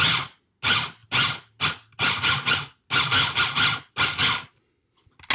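Small electric food chopper pulsed in about a dozen short whirring bursts, some single and some in quick runs, its blade churning a wet guacamole mix.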